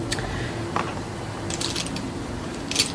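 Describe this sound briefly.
Small hard makeup items clicking and clattering as they are rummaged through, in irregular little clusters of sharp clicks.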